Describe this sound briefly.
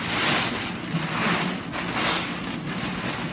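Tissue paper rustling and crinkling in irregular bursts as the layers of a folded stack are peeled apart and fluffed up into a paper flower, over a steady low hum.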